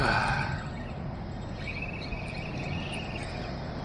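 Shimano Sienna 4000 spinning reel buzzing in a steady spell a couple of seconds in, while a hooked fish is on the bent rod, over a continuous low rumble; a brief louder noise with a falling sweep right at the start.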